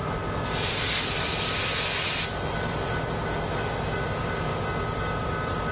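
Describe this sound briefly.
Freight train rolling slowly through a railroad crossing behind EMD SD59MX diesel locomotives: a steady rumble of engines and cars under a constant ringing tone from the crossing signal.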